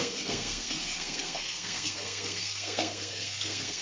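Steady wash of running water with a few faint clicks and a low steady hum underneath.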